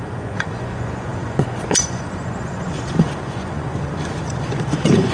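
Parts of a radio antenna kit being handled in a cardboard box: a few light clicks and knocks, with one sharp clink about two seconds in, over a steady outdoor hiss.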